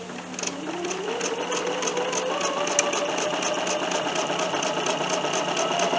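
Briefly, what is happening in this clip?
Bernina 770 QE sewing machine stitching a seam across pieced fabric strips.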